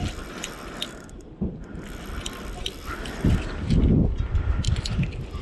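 A fishing reel being cranked to bring in a hooked fish, its gears giving an uneven ratcheting clicking. A louder low rumble of rod handling about three and a half seconds in.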